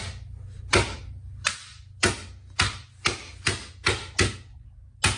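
About ten sharp blows of a hammer on a plastic DVD case lying on a concrete floor. Each is a hard crack, and the blows come faster after the first few.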